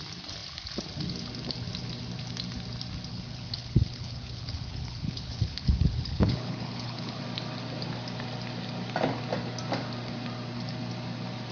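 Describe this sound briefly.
Chopped onion and garlic sizzling in hot oil in a wok.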